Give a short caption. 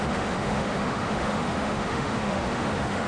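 Helicopter in flight heard from inside the cabin: a loud, steady rush of engine and rotor noise with a constant low hum underneath.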